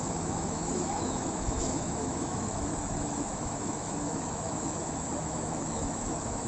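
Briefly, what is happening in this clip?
Steady background insect chirring.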